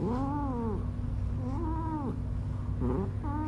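British Shorthair cat making whiny, grumbling murmurs: three drawn-out calls, each rising and then falling in pitch, with short little sounds between them.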